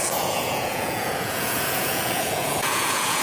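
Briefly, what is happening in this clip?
Handheld butane torch hissing steadily as its flame chars a wooden frame.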